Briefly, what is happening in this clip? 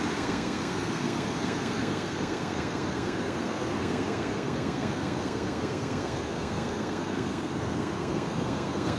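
Big ocean waves breaking and washing against a rock jetty.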